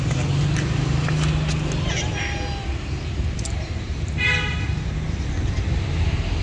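A cat meows once, briefly, a little past the middle, over a steady low hum.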